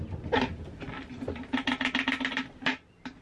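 Empty plastic buckets being handled: a single knock about half a second in, then a quick run of light clicks, about ten a second, lasting roughly a second.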